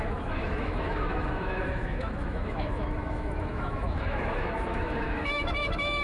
Zhong Xiao W. Rd., Taipei City - occupy
No-nuke Movement occupy Zhong Xiao W. Rd.
Taipei City, Taiwan